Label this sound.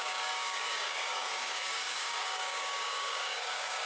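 hair dryer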